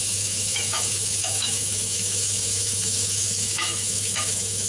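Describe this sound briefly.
Butter sizzling as it melts and foams on a nonstick ridged grill pan, with a metal spoon scraping across the pan's ridges as it spreads the butter.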